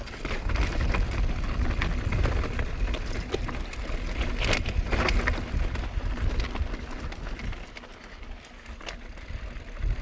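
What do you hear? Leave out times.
Mountain bike rattling and jolting down a rocky gravel trail, tyres crunching over loose stones, with wind buffeting the camera microphone.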